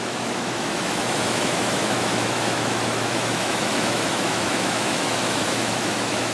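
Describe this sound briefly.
Ocean surf breaking and washing ashore, a steady rush of wave noise.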